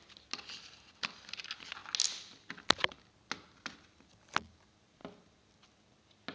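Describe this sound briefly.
Small plastic toys and toy-house pieces handled on a hard surface: irregular light taps and clicks.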